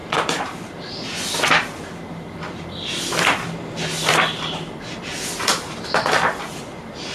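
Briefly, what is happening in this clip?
Magazine pages being turned one after another.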